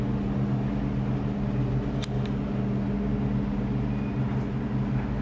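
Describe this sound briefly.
Steady droning hum inside a moving POMA cable-car gondola cabin, with a few faint clicks.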